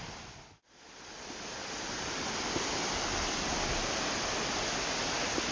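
Steady rush of a waterfall and its creek. The sound drops out almost to nothing briefly about a second in, then builds back up and holds steady, a little louder than before.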